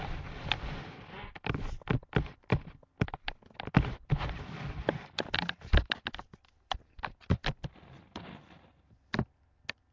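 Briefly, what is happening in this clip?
A string of knocks, taps and scraping rustles as a person moves about right next to the microphone and gets onto a couch.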